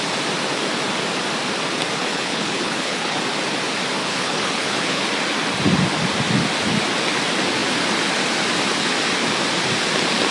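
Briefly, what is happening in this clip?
Swollen creek in flood, its fast muddy water rushing in a steady, unbroken noise.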